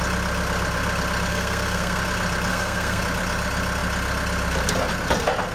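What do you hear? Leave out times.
The Cummins 4DT3.9 3.9 L turbo diesel of a 1995 Vermeer V8550 plow/backhoe runs steadily.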